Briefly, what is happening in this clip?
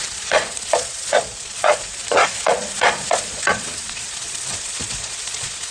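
Fried rice sizzling in a frying pan as a metal spatula and spoon stir and turn it, the metal clicking and scraping against the pan.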